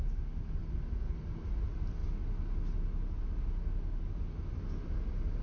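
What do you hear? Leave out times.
Steady low rumble of an old air-conditioned coach bus, heard from inside the cabin: engine and air conditioning running, with a few faint knocks.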